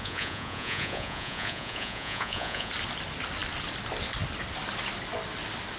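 Rain falling on wet paving and standing floodwater: a steady hiss with scattered, irregular drop ticks.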